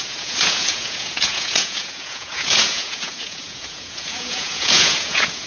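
Machete chopping into a thin green sapling trunk: a series of sharp chops at uneven intervals, about a second apart, some harder than others.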